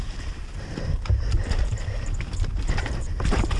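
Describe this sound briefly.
Downhill mountain bike ridden fast over a dirt track.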